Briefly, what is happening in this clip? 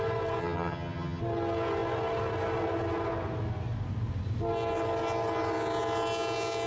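Norfolk Southern freight train's diesel locomotive approaching and passing, sounding its air horn: a long blast, a short one.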